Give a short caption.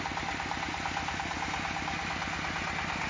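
Jiang Dong single-cylinder diesel engine running steadily at an even pace, driving a trailer-mounted band sawmill.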